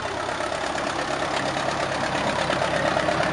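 Narrow-gauge diesel locomotive engines running, as a C50 locomotive and its open carriages pass close by on the adjacent track. The steady engine sound has a fine rhythmic beat and grows a little louder toward the end.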